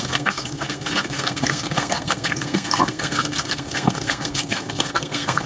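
A spoon stirring raw chicken pieces coated in yogurt and spices in a bowl: wet squelching with irregular clicks.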